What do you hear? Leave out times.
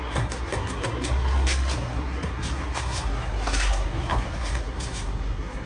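Casablanca Four Seasons III ceiling fan running steadily.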